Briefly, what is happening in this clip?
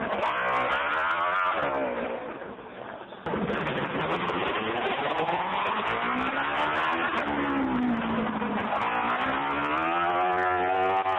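Motorcycle engine of a home-built buggy revving up and falling back again and again, held in first gear with the gear lever disengaged.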